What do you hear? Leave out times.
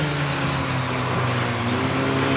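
Speedboat's outboard engine running flat out. Its note sags a little.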